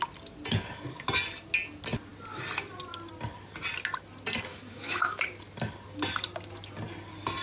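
Fingers squeezing and breaking up rennet-set cheese curd in a stainless steel pot: irregular soft, wet squishes and drips.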